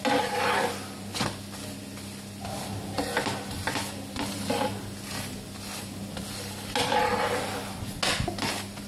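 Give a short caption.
A paratha being turned over on a hot tawa: sharp knocks and scrapes of a utensil against the pan.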